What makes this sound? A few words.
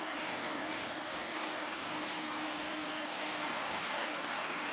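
dump truck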